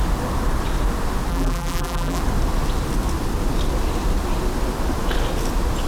two trees, piramida - creaking trees
snow, birds, gentle wind, dry leaves, traffic noise beyond the hill ... and few tree creaks